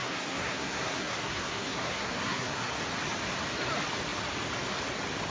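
Steady rushing of flowing water in a rocky gorge, an even hiss with no breaks.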